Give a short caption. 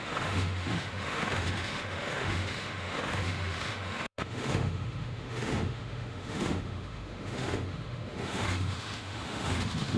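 Ashok Leyland 2214 cargo truck's diesel engine idling steadily.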